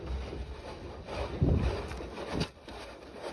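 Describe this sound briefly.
Cattle eating grain feed right up against the microphone: close munching, snuffling and breath blowing.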